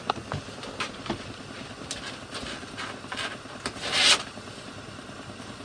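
A cat shifting about on a paper-covered box: faint light scratches and clicks, then one brief louder rustling scrape about four seconds in.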